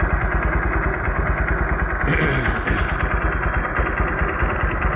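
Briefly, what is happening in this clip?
Honda Mega Pro's single-cylinder four-stroke engine idling steadily.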